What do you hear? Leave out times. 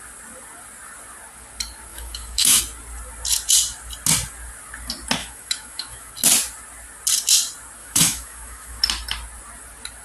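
Hard plastic cubes clacking against each other and against the YJ Tick Cage's black plastic frame as they are handled and slotted into the cage.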